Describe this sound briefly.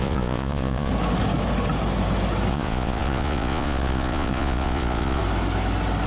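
Heavy diesel earthmoving machinery running steadily.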